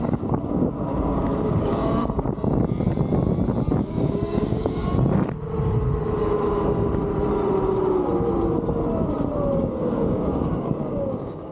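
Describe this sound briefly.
Talaria Sting MX4 electric dirt bike riding: wind on the microphone and tyre noise, with the motor's whine falling in pitch as the bike slows.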